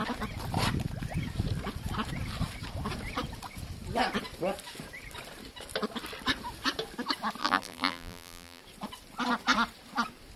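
Domestic ducks quacking, a run of short calls that come in clusters, busiest about four seconds in and again near the end.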